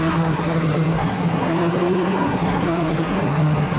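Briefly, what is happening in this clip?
A pack of Lightning Rod saloon race cars running flat out together on a short oval, their engines making a loud, steady sound.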